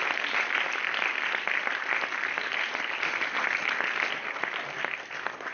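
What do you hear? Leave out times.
Audience applause, many people clapping at once.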